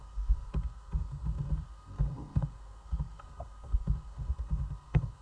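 Keystrokes on a computer keyboard, a run of irregular sharp clicks, over a low rumble and a steady electrical hum on the microphone.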